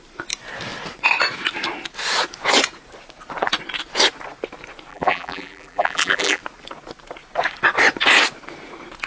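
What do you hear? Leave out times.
Close-miked eating sounds: irregular short crackles, clicks and smacks from chewing and from boiled eggs being cracked and peeled.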